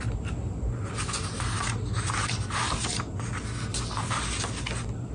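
A book being handled and its pages turned: soft, irregular paper rustles and small crackles, over a low steady hum.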